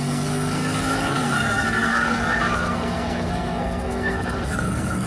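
Drag-racing cars' engines at full throttle running away down the strip. The engine note climbs, drops at a gear change about a second in, then holds steady and grows fainter near the end.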